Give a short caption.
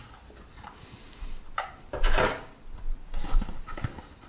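Cardboard box and clear plastic tray being handled, with separate strokes of scraping and rustling and dull bumps against the table.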